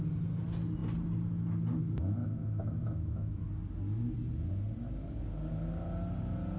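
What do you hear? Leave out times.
Cabin sound of a Spec3 BMW E36 race car's straight-six engine.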